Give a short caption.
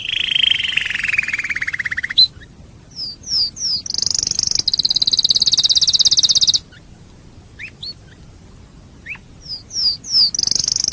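Domestic canary singing in phrases of rapid rolling trills and rising whistled notes, with short pauses between phrases.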